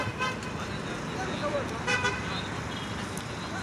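Street traffic with two short car-horn toots, one about half a second in and another about two seconds in, over a steady low hum of vehicles and faint voices.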